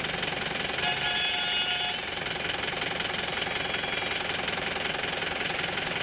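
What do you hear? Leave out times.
A tractor's diesel engine running steadily.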